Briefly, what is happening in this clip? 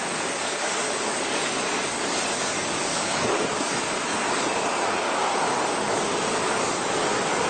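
Steady roar of jet airliner engines at taxi power, mixed with wind noise on the microphone.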